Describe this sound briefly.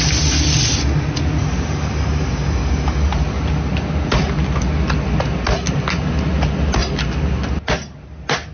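Kitchen work noises over a steady low machine hum.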